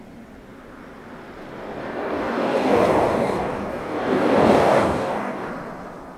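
Audi A6 e-tron concept electric car driving past with no engine note, only tyre noise on asphalt and rushing air. The sound swells twice, loudest about two and a half and four and a half seconds in, then fades away.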